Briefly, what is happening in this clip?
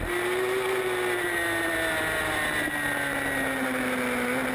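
A racing sport motorcycle's engine at high revs, recorded onboard. It climbs in pitch and steps down at each upshift along the straight.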